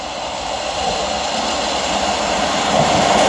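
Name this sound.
train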